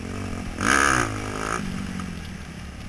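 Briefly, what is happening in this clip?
Motocross bike engine revving up and down again and again through the gears as it is ridden hard around a dirt track, heard from the rider's helmet camera, with some clatter.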